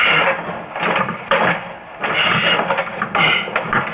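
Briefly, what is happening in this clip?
Sewer inspection camera's push cable being fed and shoved down a drain line, giving an irregular clatter of scraping and knocking.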